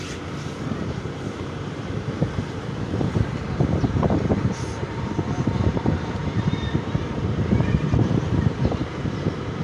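Motor scooter running steadily along a road, heard from the rider's seat, with wind buffeting the microphone in irregular gusts.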